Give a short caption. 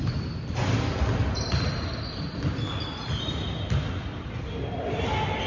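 Basketball bouncing on a hardwood gym floor, with players' footfalls and knocks during a game, in a large gym hall.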